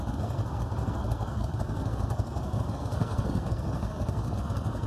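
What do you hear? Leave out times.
Harley-Davidson V-twin motorcycle engines idling steadily.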